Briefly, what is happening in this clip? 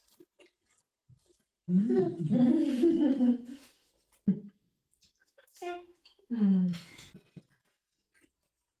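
A person's voice making wordless vocal sounds in several bursts.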